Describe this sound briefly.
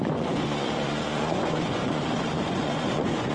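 Heavy wind noise rushing over the microphone of a vehicle moving at road speed, with a steady engine drone underneath.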